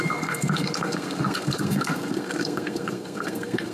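A thick protein shake pouring from a glass blender jar into a plastic bottle, heard as faint, irregular little splashes and drips.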